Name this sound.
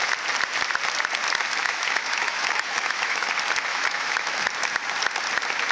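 audience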